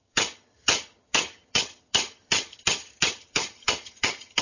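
Steel claw hammer striking a DVD lying on concrete: about a dozen quick, sharp blows, two to three a second and speeding up slightly, as the disc cracks apart.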